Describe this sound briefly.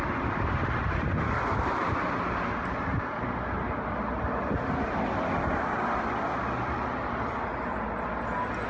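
Steady road traffic noise with a low rumble.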